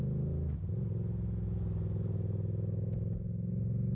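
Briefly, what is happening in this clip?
Motorcycle engine under way, pulling up through the gears and easing off again, its pitch rising and falling several times, with a few brief clicks.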